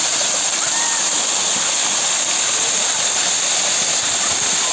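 Steady rush of water spilling over the stone edge of a thermal pool and cascading down the rocks into a stream.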